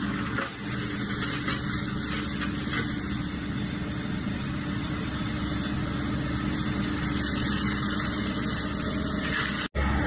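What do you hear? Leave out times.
Seppi RC 50 remote-controlled tracked mulcher running, its 50 hp diesel engine and mulching rotor working steadily through brush and deadfall.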